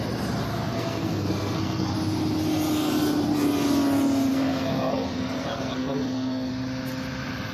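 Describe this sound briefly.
Cars passing on a road, heard from inside a car's cabin through the windshield.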